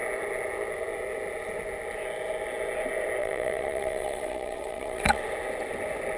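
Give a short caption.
Underwater sound picked up by an action camera in its waterproof housing: a muffled, steady drone that swells and fades slowly.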